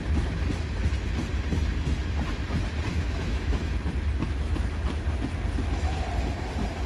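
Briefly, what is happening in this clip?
Freight train of tank cars rolling past, a steady low rumble of steel wheels on the rails.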